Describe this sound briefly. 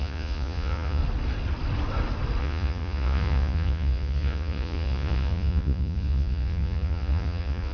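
Wind buffeting the microphone of a camera moving along a dirt trail.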